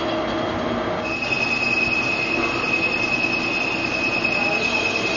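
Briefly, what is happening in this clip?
Metal lathe running and cutting metal.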